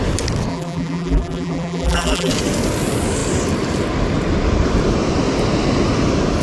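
Wind rushing over the microphone, a steady low rumble with some hiss that grows a little about two seconds in. A single sharp click comes near the end.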